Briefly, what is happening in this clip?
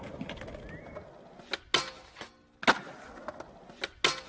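Skateboard wheels rolling on hard pavement, broken by about eight sharp board cracks from pops and landings.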